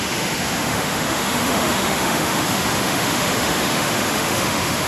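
River rushing over rocks, a steady even roar of water.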